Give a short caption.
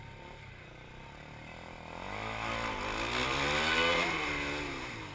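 KTM Duke 390's single-cylinder four-stroke engine under racing load: its note drops off through a tight corner.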